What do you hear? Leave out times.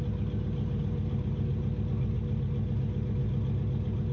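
Twin-turbo big-block Chevy V8 in a C10 truck idling with a lumpy beat.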